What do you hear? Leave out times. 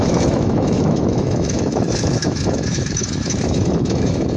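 Loud, steady rumble of a vehicle in motion, with no distinct knocks or pitch changes.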